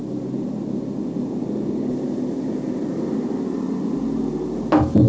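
Steady low rumble, then three loud knocks in quick succession near the end.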